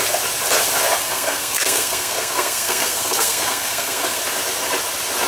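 Quench water boiling violently and hissing into steam on a red-hot steel cannon tube, about 40 pounds of metal at around 1,000 degrees: a steady hiss with sharp spits and pops every second or so.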